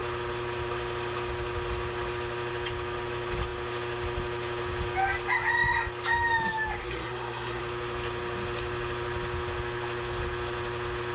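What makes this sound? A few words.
rooster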